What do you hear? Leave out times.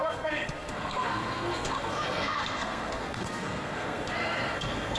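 Volleyball rally: a leather volleyball struck several times by hands and arms, each hit a sharp smack, over the steady noise of a sports hall with voices.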